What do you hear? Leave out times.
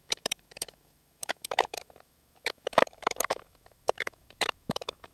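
Irregular small clicks and light metallic taps of spanners on the fuel line fittings and of hands handling the lines and connectors in the engine bay.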